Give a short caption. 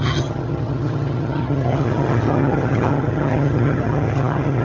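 Restaurant dining-room sound: a steady low hum under the faint murmur of other diners' conversation, with an occasional light clink of cutlery on a metal plate.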